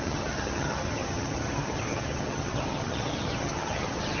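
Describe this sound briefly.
A steady, high-pitched insect chorus, crickets or similar, with short chirps scattered through it.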